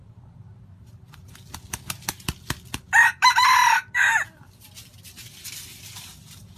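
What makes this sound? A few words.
rooster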